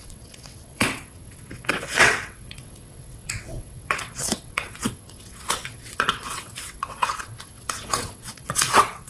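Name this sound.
slime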